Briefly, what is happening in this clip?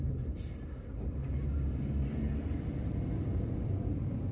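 Steady low rumble of a car driving along a city avenue, heard from inside the cabin.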